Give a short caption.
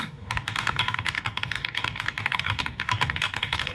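Fast typing on a mechanical keyboard with Jwick full-nylon switches on 60 g springs: a dense run of key clacks.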